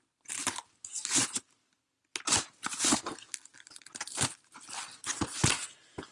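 A cardboard shipping box being cut open with a blade: a series of short, irregular scraping, crunching and tearing strokes as tape and cardboard give way, the sharpest one a little before the end.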